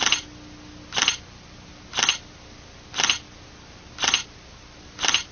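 Camera shutter clicks, six of them evenly spaced about a second apart, over a faint steady hiss and low hum.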